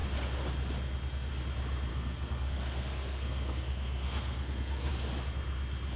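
Crickets chirping steadily in a high, pulsing trill over a constant low hum.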